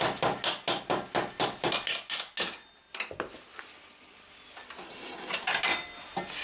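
A fast run of hammer strikes, about six a second for nearly three seconds, tapping the front axle out of a 2009 Yamaha R1's fork. Then a few light metal clicks and a short clatter about five and a half seconds in as the axle is worked free by hand.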